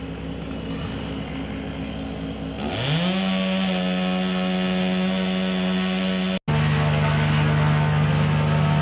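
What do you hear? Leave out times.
Two-stroke chainsaw running near full throttle.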